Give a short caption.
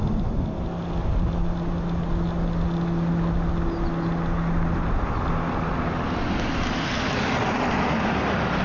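Outdoor engine and traffic noise with wind rumbling on the microphone.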